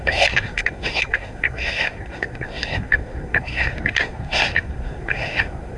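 Footsteps crunching through a thick layer of dry fallen leaves at a steady walking pace, each step a short rustling crunch with small crackles between steps.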